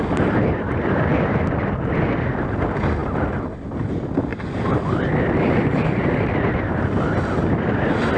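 Wind rushing over the microphone and skis scraping across packed snow during a downhill run. The rush swells and eases with the turns and drops briefly about four seconds in.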